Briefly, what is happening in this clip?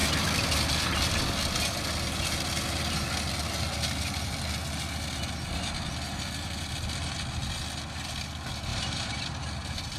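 International Harvester 86 series tractor engine running steadily as it pulls a White 8100 planter past.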